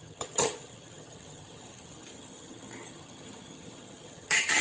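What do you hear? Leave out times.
A stainless-steel pot lid clanking against metal cookware.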